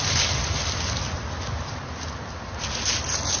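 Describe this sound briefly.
Gloved hands digging through wood-chip mulch and soil and pulling sweet potato vines: irregular rustling and crunching.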